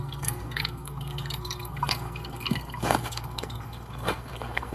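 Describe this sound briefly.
Water trickling and dripping in an aquarium tank, many small irregular drips and splashes, over a steady low hum.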